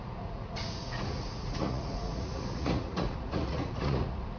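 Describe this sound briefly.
Nose Electric Railway 7200 series electric train heard from on board, with a steady low running hum.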